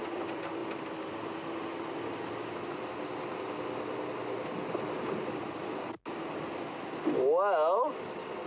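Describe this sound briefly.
Engine of an open safari game-drive vehicle running as it drives along a dirt track, a steady drone whose pitch drifts slowly with speed.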